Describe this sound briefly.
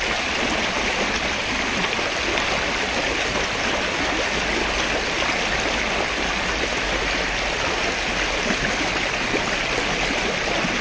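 Rain falling on a lake's open water, a steady, even hiss of countless small drops hitting the surface.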